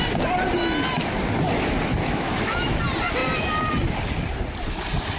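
Wind buffeting the microphone over surf and paddle splashing as a dragon boat crew paddles away, with scattered distant shouts from the crew.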